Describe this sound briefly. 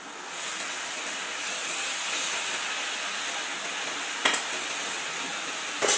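Kitchen dishes and utensils being handled.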